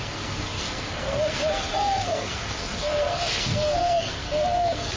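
A dove cooing: two short runs of repeated soft, arched notes, the second run starting about three seconds in.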